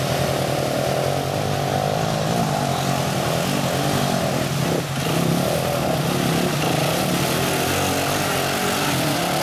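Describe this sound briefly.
An ATV engine running steadily under load as the quad fords a flooded, fast-running river, over the continuous rush of the water.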